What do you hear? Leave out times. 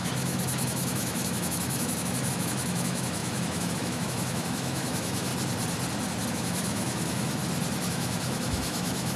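Coloured pencil shading on paper, a soft steady scratchy rubbing over a low steady hum.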